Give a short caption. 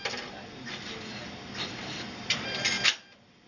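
Puloon UCDM cash dispenser module running: a steady motor whir with occasional sharp clicks of the mechanism.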